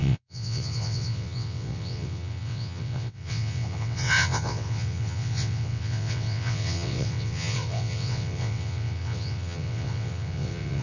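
Scattered faint bird chirps over a steady low hum, with a quick run of high ticks about half a second in and a brief cluster of clicks about four seconds in.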